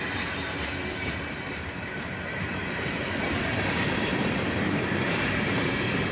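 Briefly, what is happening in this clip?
Freight cars rolling past close by, steel wheels clattering over the rail joints with a faint high wheel squeal, as the manifest train starts to gather speed.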